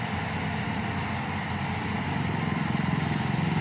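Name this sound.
excavator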